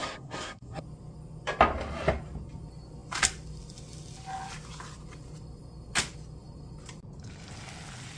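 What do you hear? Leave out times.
Kitchen food-preparation handling sounds: scattered sharp taps and knocks of utensils and containers.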